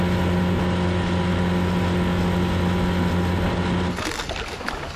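Outboard motor on a small boat running at a steady speed: a low, even hum whose pitch does not change, fading away about four seconds in.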